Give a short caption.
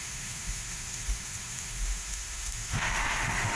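Heavy rain falling steadily, with thunder.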